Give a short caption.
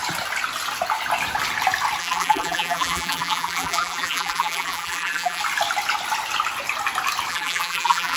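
Shallow cave stream trickling and running over gravel and rocks, a steady rushing hiss.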